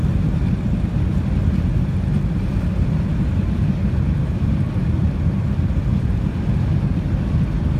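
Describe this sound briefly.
Jet airliner heard from inside the cabin on final approach.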